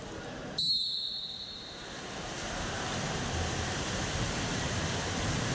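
A referee's whistle blown once, a short shrill blast about half a second in, over the steady noise of an indoor pool hall, which grows louder a couple of seconds later.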